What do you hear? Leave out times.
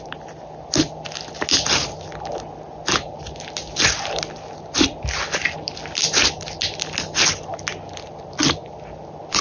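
Glossy slime being kneaded and pressed by hand, giving off irregular sharp pops and crackles, a couple of them much louder than the rest.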